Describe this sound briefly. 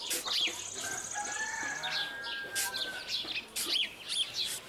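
Birds chirping and tweeting throughout.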